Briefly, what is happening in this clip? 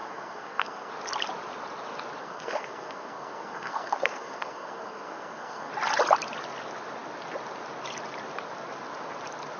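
Gentle water lapping and sloshing: a steady wash with a dozen short splashes at irregular intervals.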